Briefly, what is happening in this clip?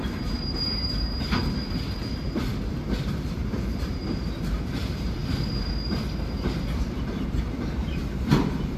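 Container freight train rolling past.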